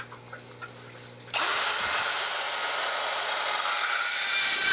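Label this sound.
rotary tool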